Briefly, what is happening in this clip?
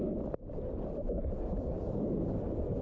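Seawater splashing and rushing against a camera mounted on a surfboard as the surfer paddles with his arms.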